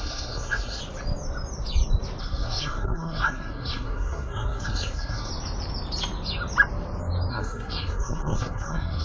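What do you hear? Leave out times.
Many small birds chirping and singing at once in a dawn chorus.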